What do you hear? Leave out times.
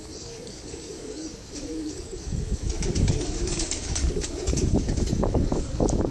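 Domestic pigeons cooing in a steady low murmur, with short spells of wing flapping.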